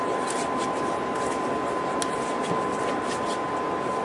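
Hands rubbing lotion into the skin: faint, soft skin-on-skin rubbing over a steady background hiss and a thin steady high tone.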